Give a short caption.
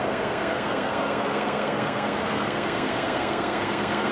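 John Deere 3040 tractor's diesel engine running hard under load while pulling a weight-transfer sled.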